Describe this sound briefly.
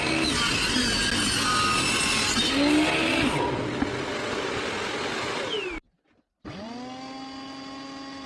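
Table saw running.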